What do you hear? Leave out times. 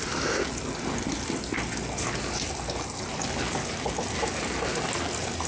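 Water trickling and dripping as potted plants are watered: a steady hiss with scattered drips.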